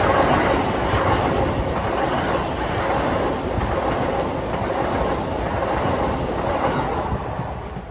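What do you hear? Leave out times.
Keisei 3000-series electric train passing through the station at speed without stopping.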